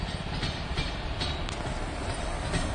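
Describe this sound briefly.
Twin WAP4 electric locomotives passing close at speed.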